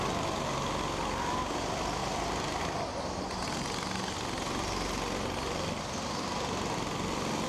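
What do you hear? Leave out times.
Go-kart engine heard onboard, revving up on the straights and dropping back through the corners in a repeated slow rise and fall of pitch, over a steady rush of wind and track noise.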